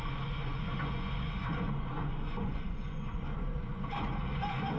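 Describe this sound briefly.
Garbage truck running, heard from its rear hopper: a steady low engine rumble with a few clanks and rattles from the hopper.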